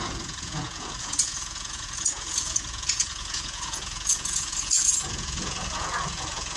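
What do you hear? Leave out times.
A small 2 ft gauge Baguley-Drewry diesel locomotive running with a steady engine rumble.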